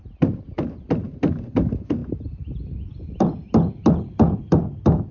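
A hand banging on a hollow plastic play structure: two runs of six sharp knocks, about three a second, with a pause of about a second between the runs.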